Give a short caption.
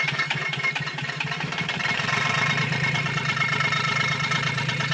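Komatsu 3D84 three-cylinder diesel engine of a PC-20 mini excavator running steadily, heard up close in the open engine bay.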